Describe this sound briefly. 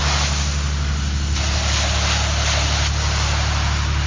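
A soft-wash sprayer rig's pump motor running steadily with a low hum, while the spray hisses, swelling and fading as it plays over a surface.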